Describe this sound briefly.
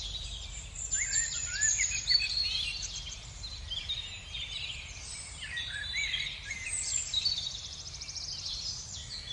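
Songbirds singing, many short high chirps and trills overlapping one another, over a low steady rumble.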